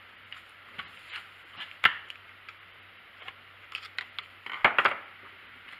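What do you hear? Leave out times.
Scattered clicks and knocks of a screwdriver and hands working against the plastic housing and fuel tank of a Stihl 290 chainsaw, as the rubber fuel-line grommet is pressed into the tank.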